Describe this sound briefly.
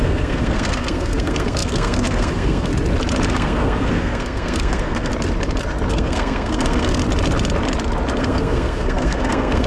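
Wind buffeting the action camera's microphone while a Polygon Siskiu T7 mountain bike rolls at speed down a dirt singletrack, with tyre noise and knocks and rattles from the bike over bumps.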